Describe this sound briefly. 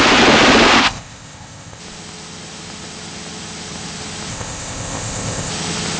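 Aircraft radio static in the cockpit audio feed.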